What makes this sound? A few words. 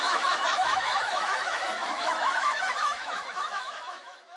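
laughter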